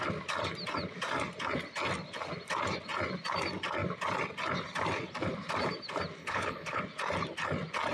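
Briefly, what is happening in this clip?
Hand milking a Holstein Friesian cow: streams of milk squirt rhythmically into a steel bucket already full of frothy milk.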